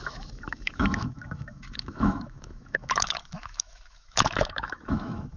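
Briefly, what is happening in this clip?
Water splashing and gurgling around a spearfisher's camera as he goes under.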